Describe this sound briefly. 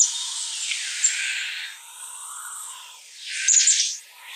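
Townsend's warbler bathing in a stone birdbath.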